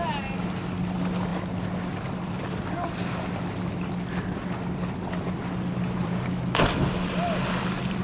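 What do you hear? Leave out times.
Steady low hum of an idling boat motor, with faint distant voices.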